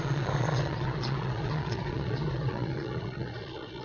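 Steady low mechanical hum, engine-like, that fades away a little under three seconds in, leaving faint background noise.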